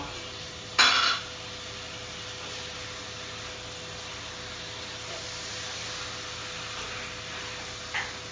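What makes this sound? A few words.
frying pan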